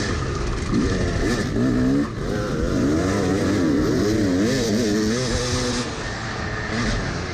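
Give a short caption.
Yamaha YZ250 two-stroke dirt bike engine revving hard, its pitch rising and falling again and again as the throttle is opened and rolled off, over wind rush on the microphone.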